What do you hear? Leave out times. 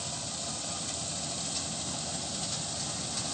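Combine harvester running steadily while cutting and threshing standing dry mustard, its engine and threshing works a continuous loud hum. Frequent sharp crackles sound over it, and it grows a little louder as the machine comes nearer.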